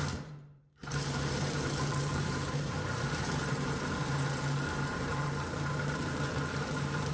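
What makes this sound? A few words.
reciprocating saw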